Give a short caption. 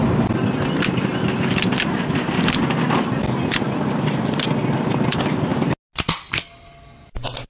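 Sharp plastic clicks and knocks of a garden hose coupling being handled and snapped onto a pressure washer's water inlet, over a steady low background rumble.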